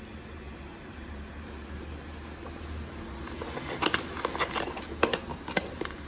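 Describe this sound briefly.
A 3D-printed TPU sneaker being handled and squeezed.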